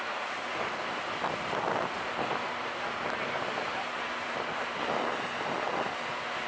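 The walking mechanism of a giant bucket-wheel excavator is running as its skid shoes are moved along. It makes a steady mechanical rumble with a faint hum and irregular louder surges, with wind noise on the microphone.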